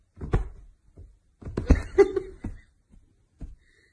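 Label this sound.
hair dryer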